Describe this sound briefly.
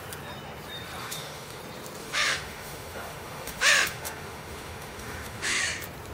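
A crow cawing: five short, harsh caws spaced unevenly.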